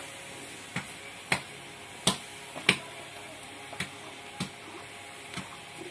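A series of sharp clicks, roughly one or two a second, starting about a second in, over a steady low background.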